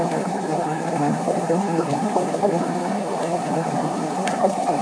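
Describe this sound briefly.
Steady, muffled underwater ambience on the sea floor: an even low rushing hiss, with a few faint scattered clicks.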